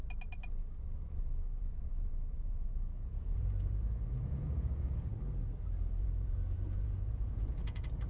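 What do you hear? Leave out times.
Scania truck engine heard from inside the cab, running low and steady in slow traffic.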